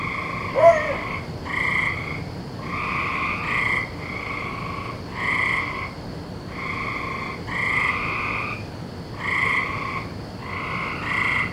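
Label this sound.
frog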